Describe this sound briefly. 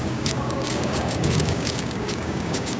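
AoShi WRM 6x6 speedcube being turned fast during a solve: a quick, irregular run of plastic clicks and clacks from its turning layers, over a steady low background hum.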